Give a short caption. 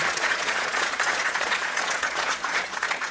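Audience applauding.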